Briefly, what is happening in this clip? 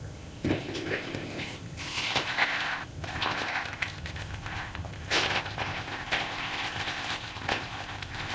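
A plastic bag rustling in long stretches as dried tea is picked out of it and dropped into a stainless-steel insulated jar.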